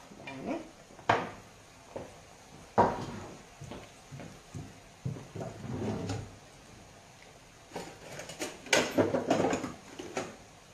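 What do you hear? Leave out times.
Dishes and utensils clattering in a kitchen.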